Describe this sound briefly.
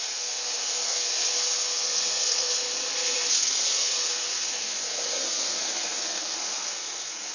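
Traffic passing on a rain-soaked road: a steady hiss of tyres on wet pavement.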